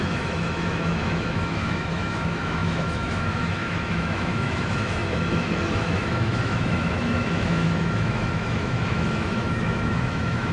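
Container freight train rolling steadily past: a continuous rumble of wheels on rail with light clickety-clack and a thin steady high whine over it.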